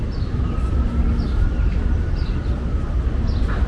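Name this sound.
outdoor ambience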